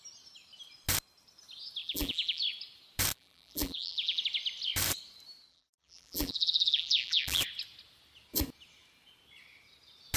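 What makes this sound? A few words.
cow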